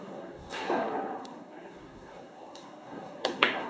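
A pool cue strikes the cue ball and ball clicks on ball, as the 8-ball is shot in to win the rack. A few sharp claps start near the end as the crowd begins to applaud.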